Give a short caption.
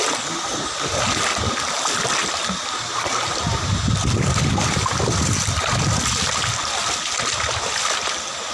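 Shallow stream water running over stones.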